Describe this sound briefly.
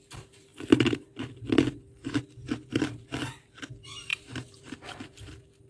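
Freezer frost being bitten and chewed.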